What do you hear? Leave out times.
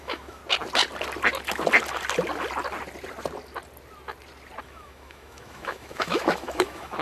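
Ducks and gulls calling at a feeding spot: two busy clusters of quacking and squabbling calls.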